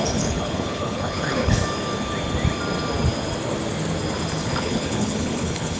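Outdoor ambience of insects buzzing steadily and a few birds calling, with two brief low thumps about one and a half and three seconds in.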